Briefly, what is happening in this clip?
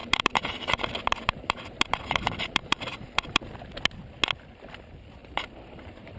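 Ibis Mojo HD mountain bike rattling as it rolls down a dry dirt trail: many rapid, irregular clicks and knocks from the bike going over bumps, over a steady rushing noise.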